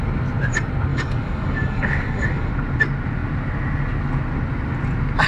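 Toyota car's engine and road noise heard from inside the cabin, a steady low rumble, with a few light clicks and knocks over it.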